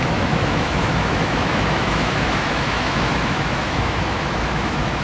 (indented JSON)
{
  "title": "南福村, Hsiao Liouciou Island - Sound of the waves",
  "date": "2014-11-01 14:16:00",
  "description": "Waves and tides\nZoom H2n MS +XY",
  "latitude": "22.32",
  "longitude": "120.36",
  "timezone": "Asia/Taipei"
}